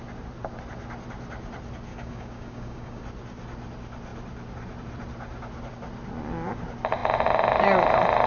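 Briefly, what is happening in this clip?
Graphite-pencil sound drawing: a simple oscillator circuit whose connection is completed by a drawn graphite line between two copper strips. Faint scratching of pencil on paper first.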